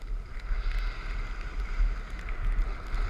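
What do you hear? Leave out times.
Skis scraping and hissing over packed snow on a downhill run, swelling and fading as the skier turns, with a steady low rumble of wind buffeting the microphone.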